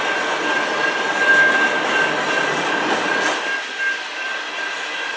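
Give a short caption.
Freight train of covered hopper cars rolling past: a steady rumble with light clicking of wheels over the rails, and a steady high-pitched ringing tone throughout.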